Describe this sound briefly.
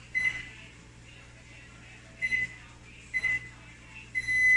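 Panasonic microwave's keypad beeping as its buttons are pressed.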